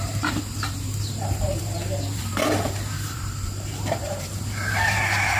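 A rooster crowing once, faintly, near the end, with small bird chirps earlier and one sharp click about two and a half seconds in.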